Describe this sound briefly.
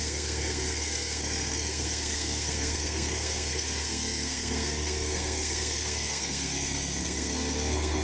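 Straw-collecting blower machine running steadily: an electric motor belt-drives a fan that sucks straw chaff (bhusa) through a flexible hose and blows it up a delivery pipe. The sound is a constant low hum under a steady rush of air and straw.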